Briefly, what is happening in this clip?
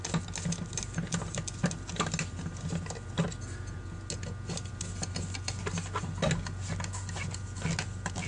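Hand screwdriver turning new screws into the bowl cover of a Holley 1904 one-barrel carburetor: a run of small, irregular metal clicks and scrapes over a low steady hum.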